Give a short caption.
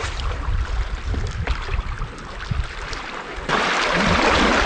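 Small sea waves washing over rocks at the water's edge.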